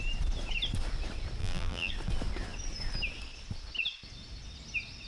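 Footsteps on the forest floor, a run of irregular soft thuds that fades out about three and a half seconds in, with small birds chirping short repeated calls throughout.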